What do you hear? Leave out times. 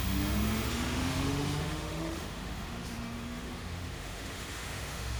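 City street traffic with a motor vehicle accelerating past.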